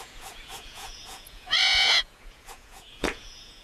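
A seagull squawks once, a harsh, even-pitched call about half a second long, nearly two seconds in. A short sharp click follows a little after three seconds.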